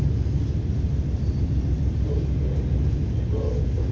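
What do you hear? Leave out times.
Steady low rumble of an ES2G Lastochka electric train running, heard from inside the passenger car.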